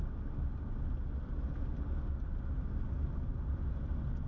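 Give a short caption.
Car driving along, with its engine and the rumble of tyres on the road heard from inside the cabin; a loud, steady, low drone.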